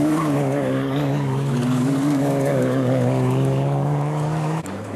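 Suzuki Swift rally car engines at high revs as the cars pass at speed, a steady engine note that wavers slightly. The sound cuts off abruptly near the end.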